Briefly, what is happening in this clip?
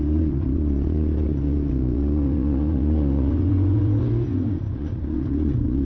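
Race ATV engine running hard through a cross-country course, its pitch climbing and dropping over and over as the rider throttles, shifts and backs off, with a few brief dips in the engine note.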